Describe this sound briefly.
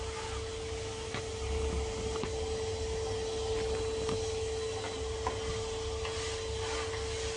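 Numatic Henry HVR200 620 W tub vacuum cleaner running steadily with a constant motor hum, with occasional knocks and scrapes as it is used.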